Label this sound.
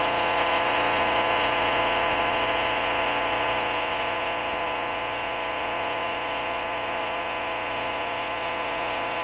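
TIG welder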